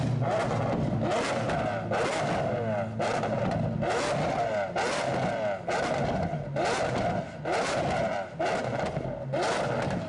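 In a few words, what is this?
car exhaust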